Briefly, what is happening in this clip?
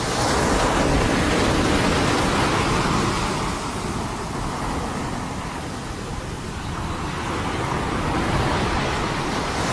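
Ocean surf.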